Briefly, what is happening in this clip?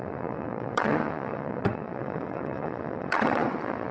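Gunfire heard from on top of a tank.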